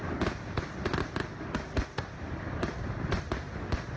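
Aerial fireworks bursting: a rapid, irregular run of sharp bangs and cracks, several a second, over a continuous low rumble of booms and echoes.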